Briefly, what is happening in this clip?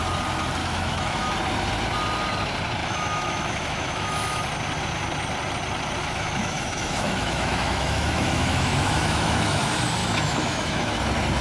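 2000 International F4900 dump truck's DT530 inline-six turbo diesel running and moving off.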